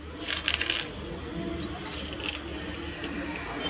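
Cornflakes being crumbled by hand into a dish, coarsely so that they stay in small flakes: a few short dry crackles, the loudest about half a second in, over a faint steady hum.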